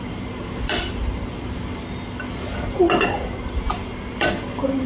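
Metal serving spoon clinking against a white ceramic serving bowl and plates as curry is spooned out. About five sharp clinks, the loudest about a second in.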